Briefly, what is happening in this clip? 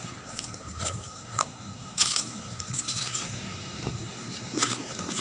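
Footsteps crunching over dry fallen leaves and stony ground.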